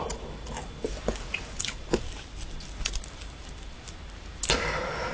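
Close-miked chewing of chewy boiled octopus: moist, sticky mouth clicks and squishes, with a longer, noisier squelch about five seconds in.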